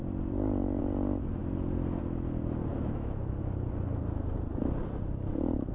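Motorcycle engine running at a steady pace while riding, a continuous low drone.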